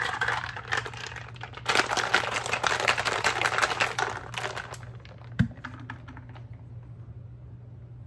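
Ice cubes rattling fast inside a lidded cup of iced coffee as it is shaken, in two spells, the second louder. A single sharp knock, the loudest sound, comes a little after halfway.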